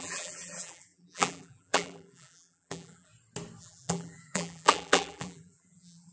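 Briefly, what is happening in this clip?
Steel spatula scraping under a dosa and knocking against a nonstick frying pan as the dosa is turned.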